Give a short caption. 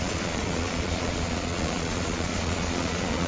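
Waterfall rushing down a narrow rock chute, a loud, steady roar of falling water.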